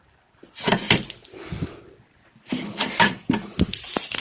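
Belt grinder's cam-over tension release lever and tension arm being worked by hand: two bursts of metal clacks and rattles with a few sharp knocks.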